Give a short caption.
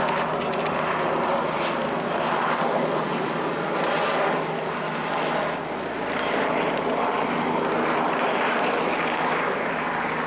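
Aircraft engine droning steadily overhead.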